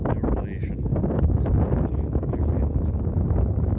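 Wind buffeting the camera's microphone: a loud, steady low rumble that swells up right at the start.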